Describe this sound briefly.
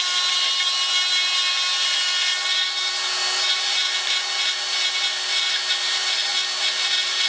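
Small Proxxon mains-powered drill spinning a D cutter in a pantograph engraver, milling thin nickel silver sheet: a steady high motor whine with the hiss and rasp of the cutter in the metal.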